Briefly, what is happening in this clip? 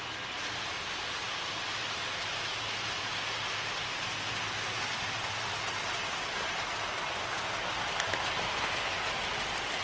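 Several 00 gauge model steam locomotives and their coaches running round the layout at once: a steady, even running noise from their motors and wheels on the track.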